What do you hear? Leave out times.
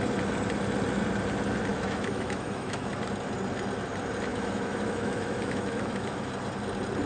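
Inside the cabin of an MCI D4505 coach at highway speed: the steady drone of its Cummins ISX diesel mixed with road and tyre noise.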